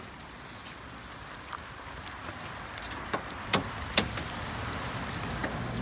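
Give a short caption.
Young rabbits munching leafy greens and shuffling on a wire cage floor: a steady patter of small crunching clicks.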